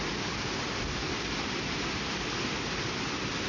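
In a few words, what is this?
waterfall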